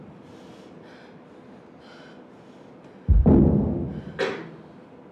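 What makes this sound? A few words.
thud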